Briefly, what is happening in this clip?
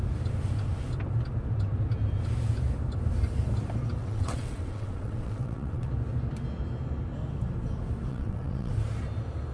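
Steady low engine and road rumble of a vehicle driving slowly, heard from inside the cabin.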